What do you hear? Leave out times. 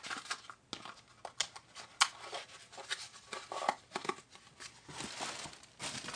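Packaging being handled: a small cardboard box and plastic parts bags rustling and crinkling, with light taps and clicks.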